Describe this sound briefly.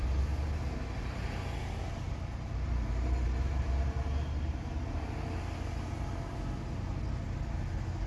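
A road vehicle driving through city streets: a steady low rumble of engine and road noise that swells slightly a few times.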